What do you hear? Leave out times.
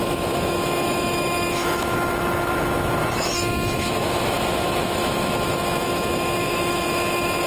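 Electric motor and propeller of an Easystar II foam model plane running at constant throttle, a steady whine with wind rushing past the onboard camera.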